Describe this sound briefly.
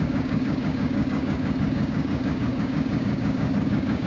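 Small fishing boat's engine idling steadily, a low, even running sound with a fast, regular pulse.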